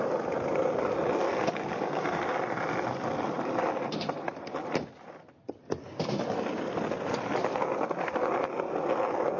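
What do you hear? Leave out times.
Skateboard wheels rolling over stone paving.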